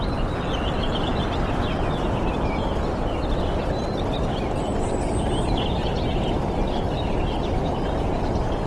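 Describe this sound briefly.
Steady rush of wind and road noise from travelling along a paved road, with birds chirping throughout over the top.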